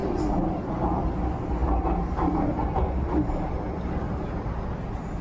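Inside an MTR M-Train subway car running underground: a steady rumble of wheels and running gear, slowly easing off as the train slows into a station.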